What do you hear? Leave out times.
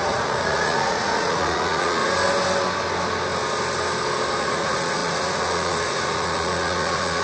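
Tractor diesel engine running with a McConnel PA6400 hedge trimmer mounted.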